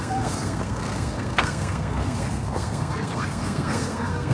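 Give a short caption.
Outdoor ambience on a walk: a steady low rumble under the walker's own footsteps on the path, with faint scattered short chirps.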